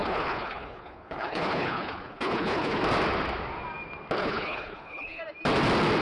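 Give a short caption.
Aerial fireworks display: a dense, loud barrage of shell bursts and crackle, one bang after another.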